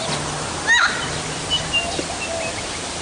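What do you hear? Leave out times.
Friarbird (koak-kaok) calling.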